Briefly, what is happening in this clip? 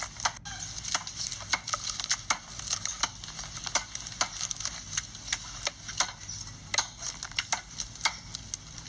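Knives cutting long green beans against a wooden chopping board.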